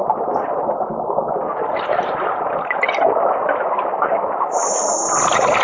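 Scuba diver's breathing through a regulator, heard underwater: a steady crackle of bubbles and gurgling, then a brief hiss about four and a half seconds in and a louder surge of bubbles near the end.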